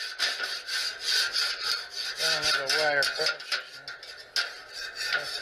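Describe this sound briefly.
Metal spatula scraping back and forth across the steel grate of a charcoal grill, cleaning it.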